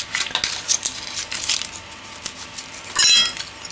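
Dry onion skin being peeled off by hand, crackling and tearing, with faint clicks and clinks against a ceramic plate and knife; one louder tearing rustle a little after three seconds in.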